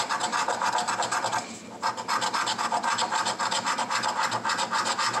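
Scratch-off lottery ticket being scraped with the edge of a coin-like disc: rapid back-and-forth scratching strokes on the card's latex coating, with a brief pause about a second in.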